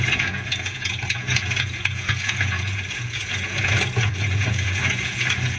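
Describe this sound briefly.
Off-road 4x4's engine running steadily at low speed while driving a rutted, muddy lane, with frequent knocks and rattles from the rough ground.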